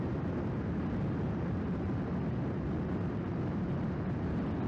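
Honda CBR929RR sportbike's inline-four engine running steadily at highway cruising speed, mixed with heavy wind rush over the helmet-mounted camera microphone.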